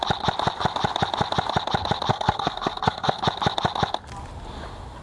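Airsoft electric gun firing a long full-auto burst, about eight shots a second over a steady motor whine, stopping abruptly about three and a half seconds in.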